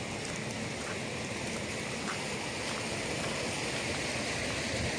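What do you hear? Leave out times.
Steady rushing water noise with a few faint scattered ticks, growing slightly louder.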